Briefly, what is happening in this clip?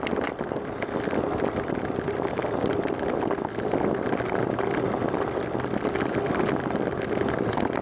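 Bicycle rolling on city asphalt: steady tyre and road noise, with occasional sharp clicks and rattles as the bike goes over bumps.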